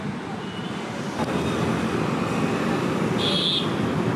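Steady road traffic noise, with a short high-pitched beep about three and a half seconds in.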